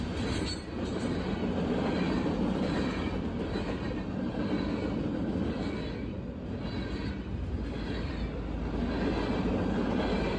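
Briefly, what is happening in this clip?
Freight cars of a long mixed freight train rolling past close by at speed. The wheels rumble and clatter steadily on the rails, and the sound swells and eases as each car goes by.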